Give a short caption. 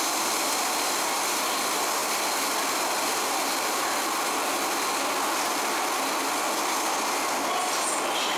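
MTR metro train heard from inside the car as it pulls away and runs through the tunnel.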